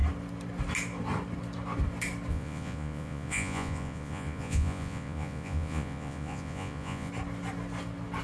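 A dog panting, with a few scattered sharp clicks and short low thumps over a steady low hum.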